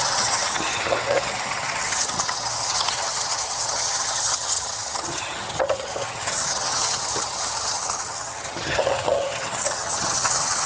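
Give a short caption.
Banana-leaf-wrapped fish parcels sizzling on a hot, oiled flat iron griddle: a steady frying hiss as the parcels fry in their wrappers.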